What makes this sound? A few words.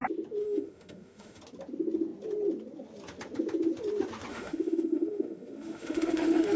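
pigeon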